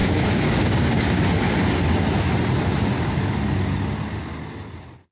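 Hino concrete mixer truck driving on a road: steady diesel engine and road noise with traffic. It fades gradually and cuts off about five seconds in.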